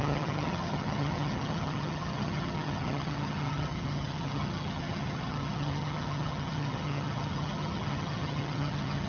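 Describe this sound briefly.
Street traffic.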